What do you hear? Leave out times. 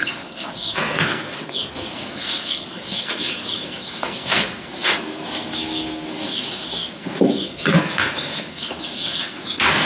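Small birds chirping over and over in a cattle barn, with scattered knocks from the pens and bunks.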